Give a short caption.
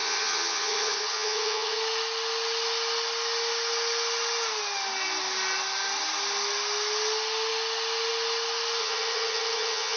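Porter-Cable router motor on a CNC router cutting a round hole into a wooden block with a 1-inch bit.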